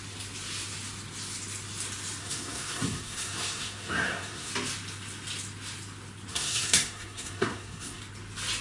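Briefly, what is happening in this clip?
A Christmas decoration being handled and hung by hand.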